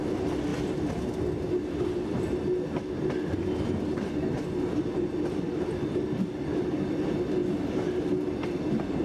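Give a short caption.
Passenger train running on the rails as it climbs a mountain grade, heard from an open carriage window: a steady loud rumble of wheels on track with a constant low hum.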